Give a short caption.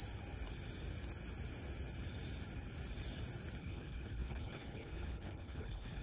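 Night-time insect chorus in rainforest, a steady high-pitched trill that never lets up.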